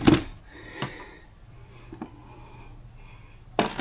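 Handling noises as the 36-volt lithium battery and camera are moved into place for weighing: a scuffing rub at the start, a few light clicks, and another short scuff near the end, over a faint steady low hum.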